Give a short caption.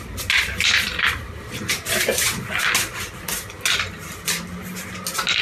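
Mastiff puppy playing with a hard chew bone on a tile floor.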